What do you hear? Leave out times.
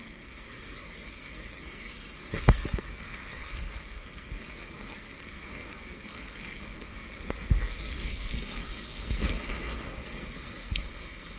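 Water rushing along the hulls of a Hobie Wave catamaran under sail, with about a dozen irregular low thumps.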